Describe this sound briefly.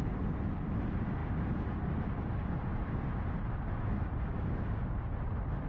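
A car driving at a steady speed: even, unbroken road and wind noise with a heavy low rumble, and no revving or gear changes.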